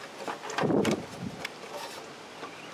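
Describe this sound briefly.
Hands handling wires, connectors and the smoker's black wiring cover: scattered small clicks, taps and rustling.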